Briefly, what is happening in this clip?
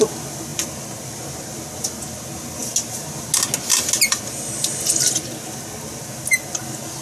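Kitchen tap running briefly into a measuring cup to measure water for tempura batter, among sharp clicks and knocks of the cup and utensils being handled.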